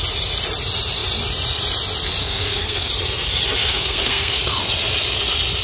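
Garden hose spray nozzle hissing steadily as its jet of water washes soil off a freshly dug clump of ginger roots.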